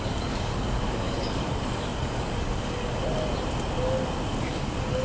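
Steady wind noise on the microphone, with a dove's soft low coos coming through several times in the second half.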